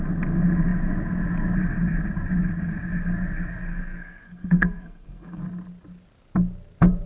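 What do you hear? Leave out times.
Steady, muffled rumble of an e-bike in motion picked up by a bike-mounted camera, with wind and tyre noise on asphalt over a constant low hum.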